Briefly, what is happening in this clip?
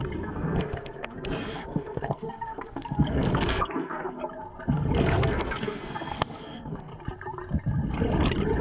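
Underwater recording of a diver's breathing.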